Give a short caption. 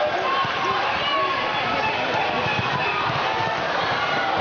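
Live sound of an indoor basketball game on a hardwood court: a basketball bouncing, many short sneaker squeaks, and players and spectators talking and calling out.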